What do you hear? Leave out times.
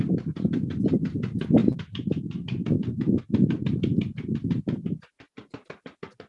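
A dry bristle brush tapped repeatedly against a stretched canvas, dabbing white paint on to lay a fog layer.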